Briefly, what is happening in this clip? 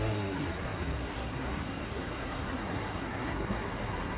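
Road traffic moving off over the level crossing.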